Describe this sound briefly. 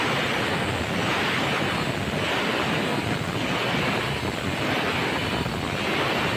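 Stihl two-stroke chainsaw running at high revs under load, ripping lengthwise along the grain of a log.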